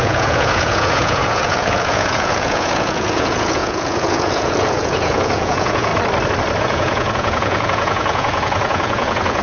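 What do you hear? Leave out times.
Engines of several vintage farm tractors running steadily as the tractors drive slowly past one after another, with crowd chatter underneath.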